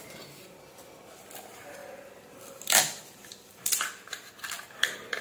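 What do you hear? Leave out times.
Clicks, taps and knocks of a monitor's power supply board being handled on a workbench, a small tool working at its large filter capacitor.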